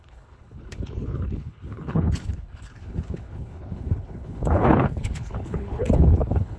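Beach cruiser bicycle being ridden, its tyres rolling on pavement under uneven wind rumble on the phone microphone, with scattered clicks and a loud rush of wind about four and a half seconds in. The newly fitted coaster-brake rear wheel is running smoothly.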